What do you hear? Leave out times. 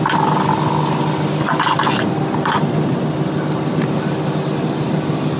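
Hands packing and smoothing a wet salt crust over fish on a metal baking sheet: scattered short scrapes and clicks of salt and fingers against the tray, over a steady low mechanical hum.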